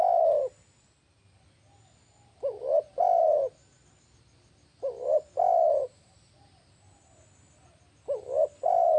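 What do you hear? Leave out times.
Spotted dove cooing: a short phrase of about three low coos.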